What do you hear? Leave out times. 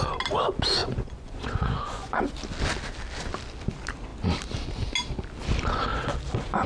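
Close-miked sounds of a man eating tortellini and sausage soup: slurps from the spoon, chewing, and wet mouth clicks and smacks.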